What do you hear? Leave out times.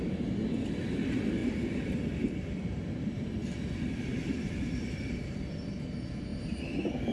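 Intercity passenger train pulling into a station.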